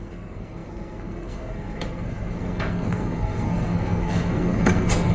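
A low steady hum that grows louder, with a few faint clicks and taps of a knife working on a plastic cutting board while mackerel are filleted.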